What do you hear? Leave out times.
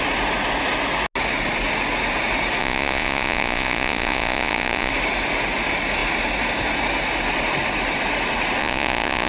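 Steady rushing floodwater noise from a tsunami simulation.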